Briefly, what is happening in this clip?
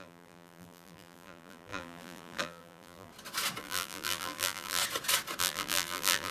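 Raw potatoes being grated on a stainless steel box grater.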